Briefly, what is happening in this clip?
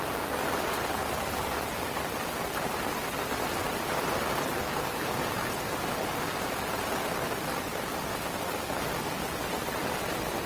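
Heavy rain falling steadily on wet grass and a park path, an even, unbroken rush of rainfall with no other sound standing out.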